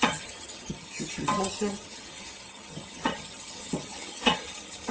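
Chopped garlic sizzling in hot olive oil in a frying pan, with a steady high hiss, while a wooden spatula stirs it, scraping and tapping against the pan about five times.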